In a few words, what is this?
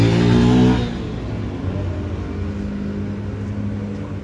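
vehicle engine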